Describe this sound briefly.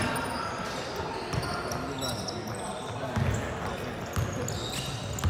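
Basketball being dribbled and bounced on a court, short repeated knocks scattered through the play, with people's voices in the background.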